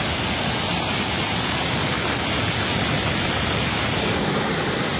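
Steady rushing of water where lake water pours through a channel cut in a sandbar into the sea, mixed with breaking surf.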